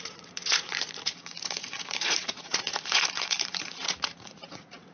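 Foil Pokémon TCG booster pack wrapper being torn open and crinkled in the hands: a run of irregular sharp crackles that thins out near the end.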